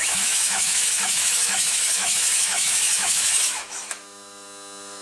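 Audi 3.0 TDI V6 diesel (CGQB) cranked over by its starter for about four seconds, stopping suddenly without the engine running. This is a compression test of cylinder one, which reaches a healthy 26 kg/cm². A steady electrical hum is heard before and after the cranking.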